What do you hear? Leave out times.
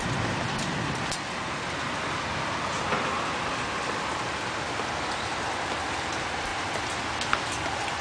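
Hail storm with heavy rain: a steady downpour hiss with scattered sharp ticks of hailstones striking.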